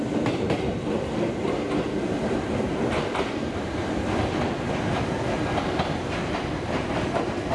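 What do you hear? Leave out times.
Izukyu 8000 series electric train pulling away from the platform. Its motor whine rises slowly in pitch as it gathers speed, over the clatter of wheels on rail joints.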